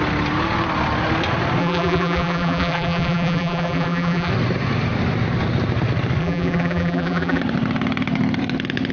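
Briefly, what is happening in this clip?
Motorcycle and truck engines running on the road, their pitch rising and falling as they rev and pass by.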